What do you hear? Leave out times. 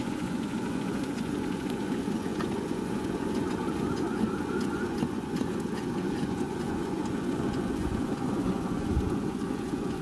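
Whole masala-coated fish frying in oil on a hot flat iron tawa over a gas burner: a steady rushing noise with faint scattered crackles.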